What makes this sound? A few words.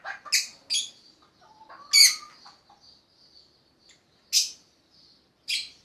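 marmoset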